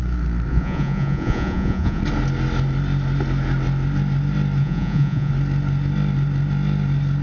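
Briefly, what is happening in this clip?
Car engine idling steadily, heard from inside the car.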